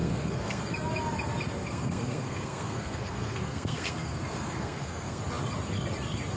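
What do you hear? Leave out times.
Insects trilling steadily and high-pitched.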